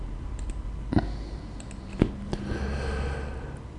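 Computer mouse clicks, two distinct ones about a second apart, with a soft breath near the microphone after the second.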